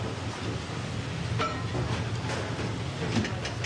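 Steady kitchen background noise with a low hum, broken by a few light clinks and knocks of pans and utensils.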